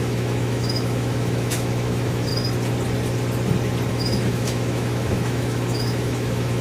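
Steady electrical hum of running reef-aquarium equipment such as pumps, with faint short high chirps every second or so and a soft thump near the end.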